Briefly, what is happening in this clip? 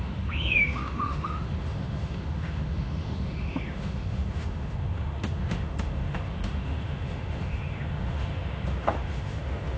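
Scattered knocks and clunks of wooden poles and stones being handled and set while building a pole shelter.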